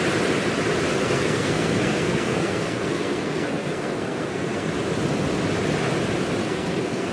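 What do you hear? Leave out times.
Sea surf breaking and washing over a rocky, pebbly shore.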